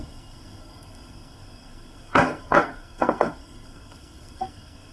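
Four sharp knocks in about a second, with a faint one after, from glass bowls handled and bumping together as sliced white onion is tipped from a small glass bowl onto the salad.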